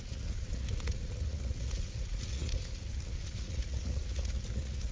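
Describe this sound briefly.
Wood fire burning in an open hearth: a steady hiss and low rumble with scattered sharp crackles and pops.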